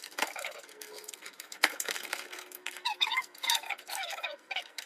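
Metal parts of a Leigh dovetail jig clicking and knocking as a screwdriver works loose its clamping-bar fittings. From about three seconds in there is a quick run of short squeaks that fall in pitch as the parts are worked off the bar.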